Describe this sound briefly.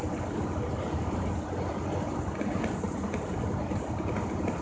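Steady drone of a semi truck's engine and tyres heard from inside the cab at highway speed.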